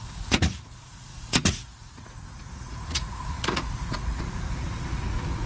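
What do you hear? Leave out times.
A pneumatic narrow-crown stapler fires about seven sharp shots at irregular intervals as trim is fastened, over a steady low hum and handling noise.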